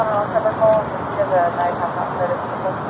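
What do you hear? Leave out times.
Indistinct speech that the recogniser did not catch, over a steady background hum.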